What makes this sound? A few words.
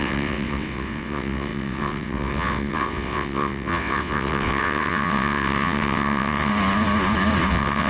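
motorcycle engine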